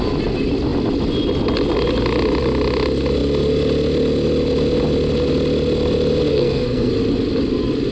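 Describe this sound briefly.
Suzuki Burgman Street EX 125 cc single-cylinder scooter engine running under way, with wind rushing over the microphone.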